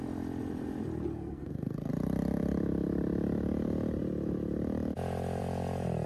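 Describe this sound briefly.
XPRO 125cc dirt bike's single-cylinder four-stroke engine running under load while riding, its note rising as it is revved up through the gears and dropping back, several times over. Gravel crunches and sprays under the knobby tyres.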